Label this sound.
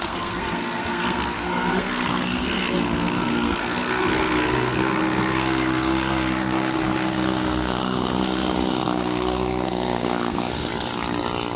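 boat engine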